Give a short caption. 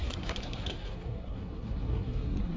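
Street and traffic noise heard from a moving bicycle: a steady low rumble.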